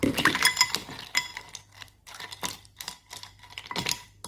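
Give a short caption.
Ice cubes clinking against a glass bowl, with water sloshing, as boiled shrimp are stirred in an ice-water bath with a wooden spatula.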